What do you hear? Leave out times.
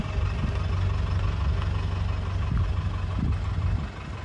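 1991 Land Rover Defender's engine idling at the tailpipe, a steady low throb, with a few low thumps.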